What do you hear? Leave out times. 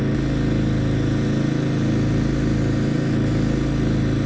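Paint sprayer's motor and pump running steadily.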